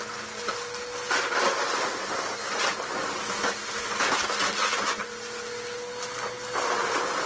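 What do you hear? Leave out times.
Bagless upright vacuum cleaner running on a rug with a steady motor whine.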